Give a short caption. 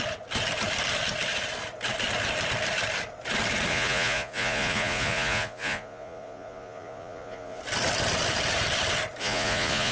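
A turning tool cutting into a large wooden blank spinning on a wood lathe.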